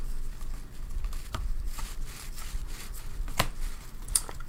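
A stack of trading cards handled and flipped through by hand: faint sliding and rustling of card stock, with a few sharp clicks.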